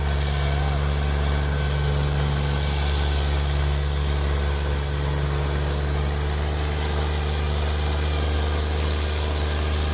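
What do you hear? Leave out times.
A Fiat 480 tractor's diesel engine runs steadily under load at constant speed while it pulls a disc harrow through soil.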